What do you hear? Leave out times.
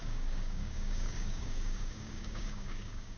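Chevy Colorado ZR2 pickup's engine running as it drives slowly over dirt, a steady low hum under wind rushing across the hood-mounted camera's microphone.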